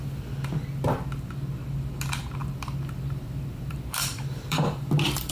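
Light clicks and scrapes of a screwdriver working a screw into the plastic housing of a Trimline telephone handset, the screw not lining up with its hole. A few louder, sharper clicks come about four to five seconds in, over a faint steady low hum.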